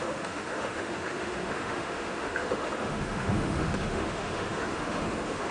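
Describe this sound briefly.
Downpour of rain falling steadily during a thunderstorm.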